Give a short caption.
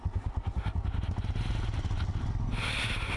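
Motorcycle engine running steadily under way, a deep fast-pulsing exhaust note, with a few short gusts of wind noise on the microphone.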